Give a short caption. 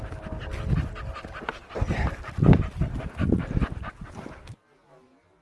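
A hunting dog panting after a retrieve.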